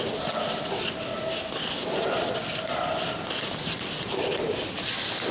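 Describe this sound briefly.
Crochet hook working yarn stitch by stitch.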